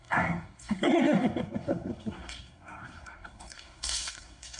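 Foil wrappers of chocolate coins crinkling as they are handled, strongest near the end, with a short high-pitched vocal whine or hum about a second in that is the loudest sound.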